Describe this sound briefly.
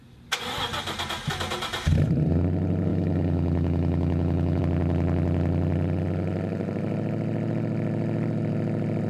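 2015 Mustang GT's 5.0 V8 through an SLP Loud Mouth muffler delete.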